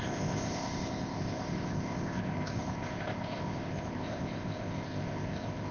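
Small airbrush compressor with a tank running steadily, a constant motor hum with a hiss of air. Two light clicks come about two and a half seconds in.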